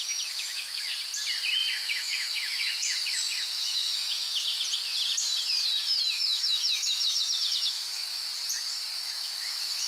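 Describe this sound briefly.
Outdoor insect and bird ambience: a steady high-pitched insect buzz throughout, with repeated rapid trills and chirps over it.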